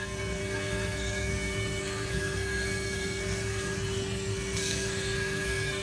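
Freedom Machine Tool Patriot CNC router cutting a circle through 8/4 white oak: a steady spindle whine with several fixed tones over a low rumble of the bit in the wood, with a brief hiss about four and a half seconds in.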